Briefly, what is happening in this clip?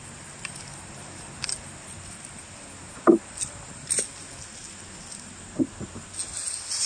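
Gloved hands handling freshly dug sweet potatoes.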